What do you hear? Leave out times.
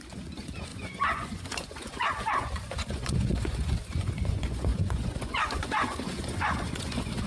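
A large flock of sheep moving over dry dirt: a continuous patter and rumble of many hooves.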